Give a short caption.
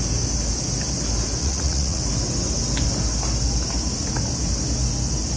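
Cicadas droning steadily on one high pitch, over a low rumble, with a few faint clicks.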